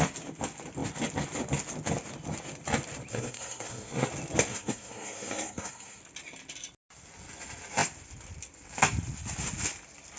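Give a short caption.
Cleanup on a renovation site.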